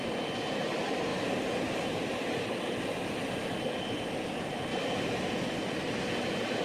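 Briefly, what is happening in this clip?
Boeing 777-300ER's twin GE90 turbofan engines at low taxi power as the airliner taxis slowly in toward the gate: a steady, loud jet noise with a thin high whine that comes and goes.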